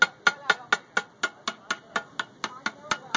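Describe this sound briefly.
Metal spatula blades striking a large flat iron griddle (tawa) again and again as fish katakut is chopped on it, the 'katakat' clatter the dish is named for.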